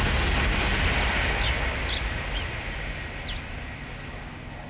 Soundscapes > Nature
A recording of a train passing by with birds in the background.
car, Field, ambience, recording, train, residential